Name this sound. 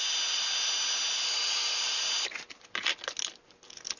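power tool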